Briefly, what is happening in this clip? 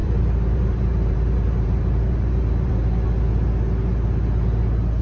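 Small excursion boat's engine running steadily under way, with water rushing along the hull.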